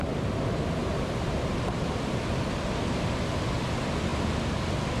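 Whitewater rapids of the Sitkum River rushing over rocks at high flow: a loud, steady rush of water.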